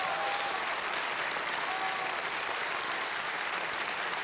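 Concert audience applauding, a steady dense clapping with a few faint calls from the crowd near the start and about one and a half seconds in.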